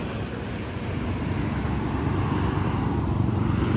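Highway traffic: tyre and engine noise of passing vehicles, steadily growing louder as a car approaches.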